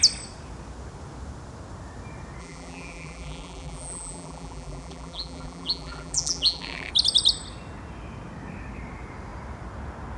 Kirchhof der Franz.Reformierten Gemeinde, Berlin, Germany - Nightingale beside the graves of Bertold Brecht and Helene Weigel
In late April and May Berlin's nightingales are a joy to hear. This one is singing close to where playwright Bertold Brecht and his wife, actress Helene Weigel, lie buried side by side.
Portsaid, Germany, 30 April 2012